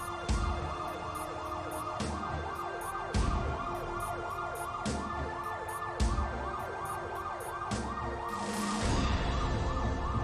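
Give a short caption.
Police car siren sounding a fast, repeating up-and-down wail.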